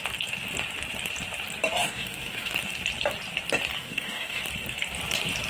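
Sliced onions sizzling in hot oil in a black iron wok, with a steady hiss. A metal spoon clicks and scrapes against the pan several times as the onions are stirred.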